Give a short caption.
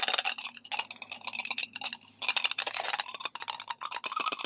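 Fingernails tapping and scratching rapidly on a pink lipstick tube, in quick uneven runs of small clicks.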